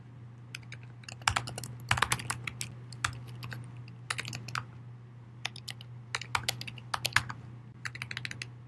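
Typing on a computer keyboard: light keystrokes in short irregular bursts with brief pauses between them. A faint steady low hum runs underneath.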